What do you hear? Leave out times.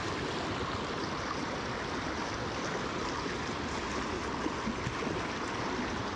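Fast river water rushing steadily over boulders and through rapids, close by.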